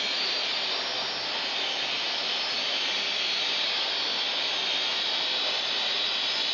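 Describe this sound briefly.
A steady rushing noise with no breaks or changes, strongest in the upper range.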